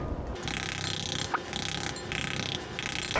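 Metal spoon tapping rapidly on the skin of a halved pomegranate to knock its seeds loose into a bowl: a few single taps at first, then four quick runs of fast taps.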